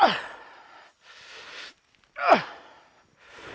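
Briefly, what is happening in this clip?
A man's loud strained grunts of effort, about eight of them, each sliding down in pitch, with sharp breaths between, as he forces a frying pan to fold with his bare hands.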